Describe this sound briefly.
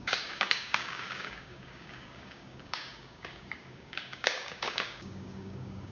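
Several short clicks and knocks of small objects being handled on a kitchen counter, in two clusters.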